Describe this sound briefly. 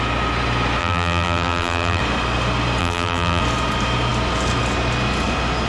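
TYM 754 tractor's diesel engine running under load while the front-mounted LaneShark brush cutter spins its blades through dry roadside brush and weeds, with scattered snaps of stems.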